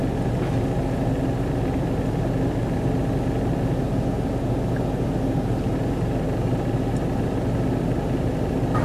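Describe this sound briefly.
Steady low hum of a car engine idling, heard from inside the car.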